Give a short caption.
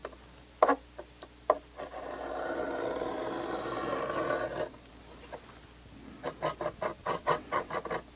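Steel point of a beam compass scratching a metal plate as lines and arcs are scribed: a few sharp clicks as the points are set down.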